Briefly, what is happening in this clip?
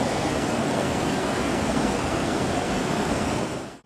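Naena Falls, a large waterfall plunging into a boulder-strewn river: a loud, steady rush of falling and churning water.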